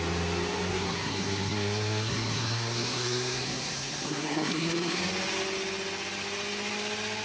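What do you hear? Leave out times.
Built turbocharged Subaru Forester XT flat-four with an FP Green turbo revving on a chassis dyno. The engine note climbs in pitch, drops back and climbs again several times as it runs up through the gears.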